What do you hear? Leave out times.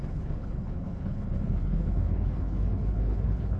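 Cabin sound of a Mercedes-Benz OC500LE bus running on its 12-litre six-cylinder turbocharged CNG engine through a ZF Ecomat automatic gearbox, heard from inside near the back.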